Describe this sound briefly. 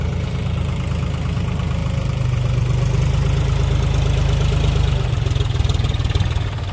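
Farm tractor diesel engines running steadily, at idle and pulling loaded trolleys.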